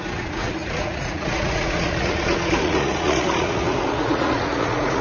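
A machine running steadily: an even mechanical hum with a faint steady tone in it, getting somewhat louder about a second in.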